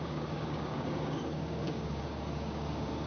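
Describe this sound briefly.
Takeuchi TL120 compact track loader's diesel engine running steadily under load as the machine drives and pivots on its rubber tracks over gravel.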